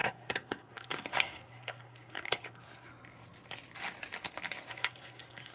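Scissors snipping through a thin plastic candy-kit mold tray: a run of irregular sharp snips with crinkling of the stiff plastic.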